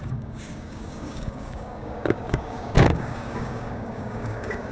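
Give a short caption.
Camera being handled and repositioned by hand. A few sharp knocks and rubs sound over a steady background hiss.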